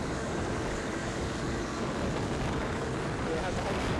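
Moped ridden along a street, its small engine running under a loud, steady rush of riding wind buffeting the microphone.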